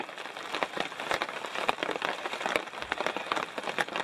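Rain falling, with many irregular drops ticking and pattering over a steady hiss.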